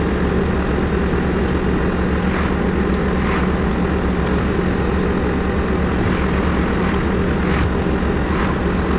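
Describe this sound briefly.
Hepco backhoe loader's diesel engine idling steadily, heard from the operator's cab: an even, unchanging low drone.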